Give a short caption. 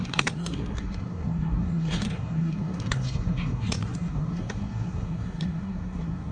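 Cat chewing dry kibble from a stainless steel bowl.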